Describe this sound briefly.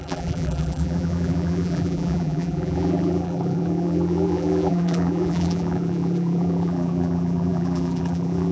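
Car engine revving, heard from inside the cabin of a Subaru, its pitch climbing and falling again and again.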